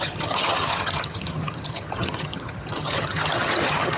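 Thin clear plastic bag crinkling as it is handled and unwrapped. The crinkling comes in two spells, with a quieter pause in the middle.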